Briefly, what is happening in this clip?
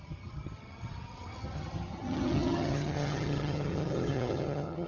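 Valach 170 petrol engine of a large-scale radio-controlled Piper J3 Clipped Wing model with its propeller: running low on the grass.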